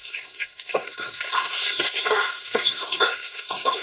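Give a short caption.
Food frying in hot oil in a steel pot.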